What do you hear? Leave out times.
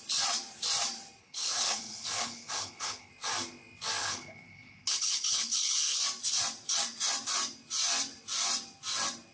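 Abrasive grinding wheel grinding the steel of a band saw blade on a blade welding and finishing machine.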